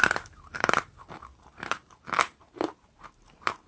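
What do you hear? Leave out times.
Close-miked crunching and chewing of crisp, airy white pieces of food, bitten off a piece held in the fingers. The crunches come as dense crackling runs of chews, with short pauses between bites.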